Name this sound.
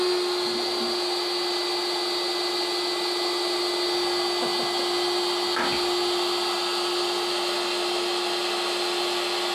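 CNC router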